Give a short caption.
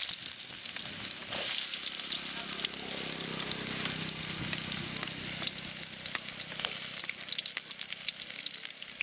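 Chopped onions sizzling as they fry in hot oil in a metal bowl.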